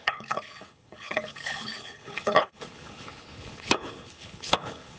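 Steel mattock head clinking and ringing as it is fitted onto a wooden handle, then two sharp knocks less than a second apart as the head is seated on the handle.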